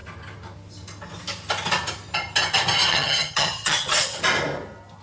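Plates and dishes clattering as a plate is taken out and handled: a busy run of knocks and clinks starting about a second in and stopping about four seconds in.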